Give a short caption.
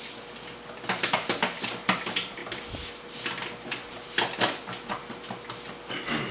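Hands working over a bare cast-iron cylinder head: a rag wiping and rubbing, with scattered knocks and clatters of parts being handled.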